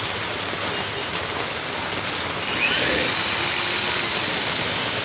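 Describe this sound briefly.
Handheld corded electric drill boring into a metal upright.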